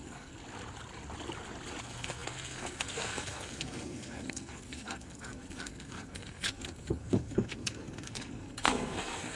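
Water sloshing around a swimming husky, then a run of sharp knocks, then a loud splash about eight and a half seconds in as the dog leaps off a wooden dock into the lake, followed by churning water.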